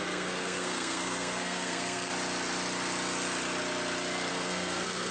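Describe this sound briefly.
Small petrol engine driving the high-pressure pump of a portable water-mist fire-fighting unit, running steadily under load, with the hiss of the water jet spraying from the gun nozzle.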